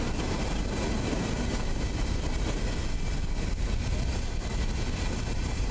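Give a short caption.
Covered hopper cars of a freight train rolling past close by: a steady rumble of steel wheels on rail.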